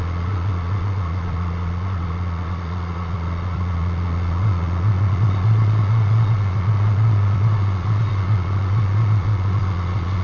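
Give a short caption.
Single-engine light aircraft's piston engine and propeller droning steadily, heard from inside the cockpit on final approach.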